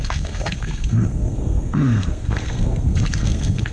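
Small largemouth bass splashing at the water's surface as it is reeled in beside a kayak: a few short splashes over a steady low wind rumble on the microphone.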